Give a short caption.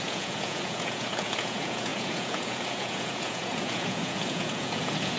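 Steady rain falling, with scattered sharp clicks of single drops landing.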